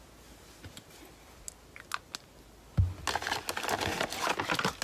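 Hands handling small packaging: a few faint clicks, then a soft thump about three seconds in, followed by a couple of seconds of quick crinkling and clicking.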